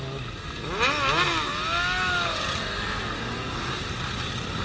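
Several sport motorcycle engines idling in a low, steady rumble. About half a second in, a loud high-pitched shout rises and falls for a second or two over them.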